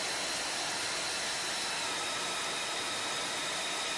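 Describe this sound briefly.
Fighter jet engines running at idle on the flight line: a steady loud rush with a high, held turbine whine whose pitch shifts slightly a few times.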